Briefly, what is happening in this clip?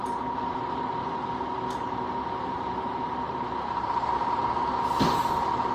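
Fire truck's Cummins ISM diesel engine idling, with a steady high-pitched tone over it and a couple of short air hisses.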